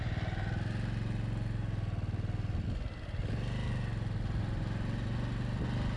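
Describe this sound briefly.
A motor vehicle's engine running steadily while driving, its pitch falling and rising a few times.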